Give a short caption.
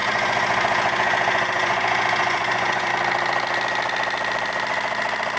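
Homemade tin-can Stirling engine, heated by an alcohol lamp, running fast and steady with an even mechanical hum. It is at top speed, which the builder puts above 2000 RPM.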